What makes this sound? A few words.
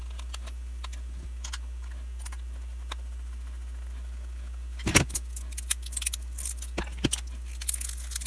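batteries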